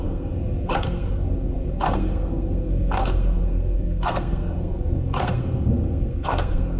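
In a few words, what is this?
clock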